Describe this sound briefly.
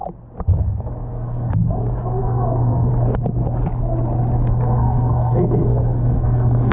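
Muffled underwater sound of bathwater picked up by a camera held below the surface: a few splashes and knocks as it goes in.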